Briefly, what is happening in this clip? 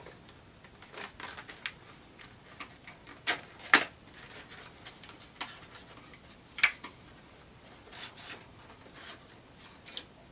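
Scattered clicks and rustles of small items and packaging being handled by hand, with a few sharper clicks.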